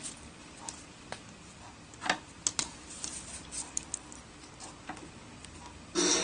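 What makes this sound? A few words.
scratch-off ticket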